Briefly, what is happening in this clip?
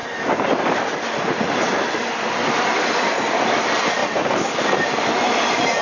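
Intermodal freight train of trailer-laden flatcars rolling past close by: a loud, steady rumble and clatter of steel wheels on rail, with now and then a brief high squeal from the wheels.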